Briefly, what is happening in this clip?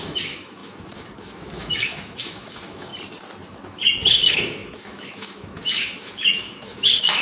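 Budgerigars chirping and fluttering in their cage while a trigger spray bottle is squirted at them over and over, each pump a short hiss of mist.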